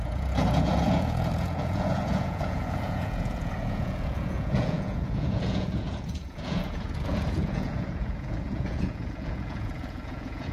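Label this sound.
tractor engine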